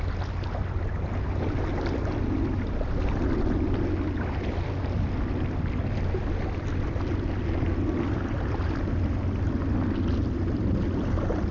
recording with 2 x neumann km184, AB, stereo on 2008.01.12, 01:00 in the morning, low wind, silence